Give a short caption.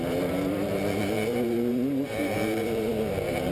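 Dirt bike engines running hard, their pitch rising and falling over and over with the throttle.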